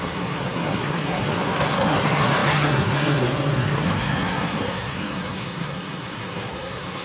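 A motor vehicle passing by: its engine rumble and tyre noise swell to a peak about two and a half seconds in, then fade away over a steady hiss.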